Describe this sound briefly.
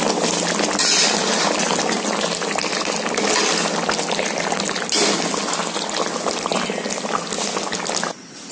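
Chicken cooking in a thick gravy in a pan, sizzling.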